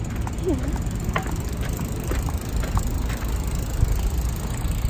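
Bicycle towing a tag-along trailer bike rolling along wet pavement: a steady low rumble of tyres and movement with scattered light clicks and ticks.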